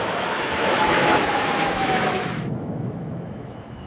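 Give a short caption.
Kawasaki T-4 jet trainers in formation passing overhead: the roar of their turbofan engines builds to a peak.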